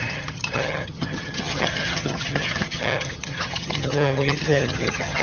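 A hand pressing and working wet refractory mud into the base of a tire-rim mold: faint handling sounds of the mud under a steady low hum, with a brief murmured voice about four seconds in.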